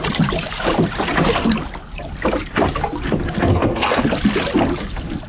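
Wire-mesh crab pot being handled over the side of a small boat: irregular rattles, clanks and knocks of the wire frame and mesh, the loudest knock about three and a half seconds in, over a low wind rumble on the microphone.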